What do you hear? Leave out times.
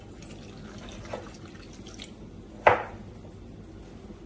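Irregular clinks and knocks of metal kitchen utensils and pots being handled, about a dozen sharp strikes at uneven intervals.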